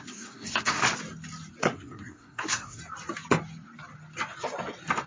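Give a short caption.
Goats moving about on the wooden slatted floor of a raised pen: irregular knocks and clatter of hooves on the boards.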